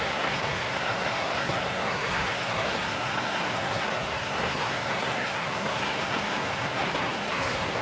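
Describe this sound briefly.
Freight train wagons rolling past, their wheels running loud and steady on the rails.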